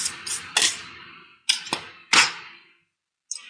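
Oracle cards being handled and drawn by hand: two sharp card snaps about a second and a half apart, with soft sliding and rustling of card stock between them.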